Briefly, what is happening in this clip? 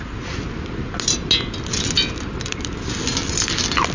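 Stainless steel cookware clinking and scraping against a metal wood-burning camp stove.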